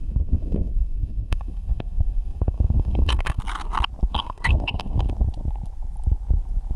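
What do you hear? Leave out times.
Stomach rumbling and gurgling, picked up close against the belly: an irregular low churning.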